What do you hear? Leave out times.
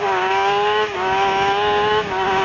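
Kawasaki ZX-6R's inline-four engine heard onboard at racing speed.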